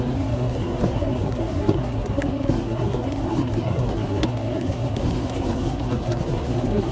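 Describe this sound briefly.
Steady road and engine noise inside a vehicle cabin at highway speed in rain, a continuous low rumble and hiss.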